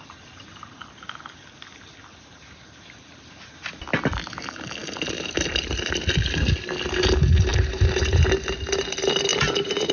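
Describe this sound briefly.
Water poured from an enamel kettle into a large glass jar of plums and sugar, the pitch rising steadily as the jar fills.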